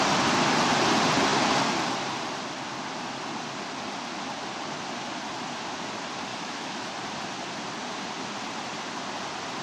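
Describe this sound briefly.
Waterfall on a mountain stream: water cascading over rocks, a steady, even rush of falling water.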